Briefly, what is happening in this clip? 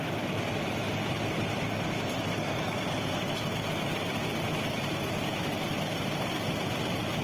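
An FRM-85F formation rehabilitation machine, a heavy railway track-maintenance machine, running with a loud, steady, dense mechanical noise.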